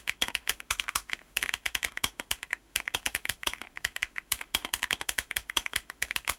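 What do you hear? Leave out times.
Continuous touch-typing on a modded Drop ALT High Profile 65% mechanical keyboard fitted with Akko CS Silver switches and MT3 Susuwatari keycaps.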